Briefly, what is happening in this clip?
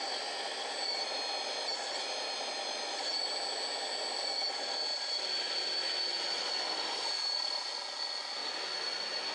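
A 1/14-scale RC4WD DXR2 hydraulic bulldozer model running. Its ESS-Dual sound module plays a simulated diesel engine through its speakers, mixed with the whine of the model's own motors.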